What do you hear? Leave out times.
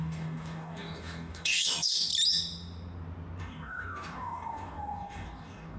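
Senegal parrots giving short, shrill calls.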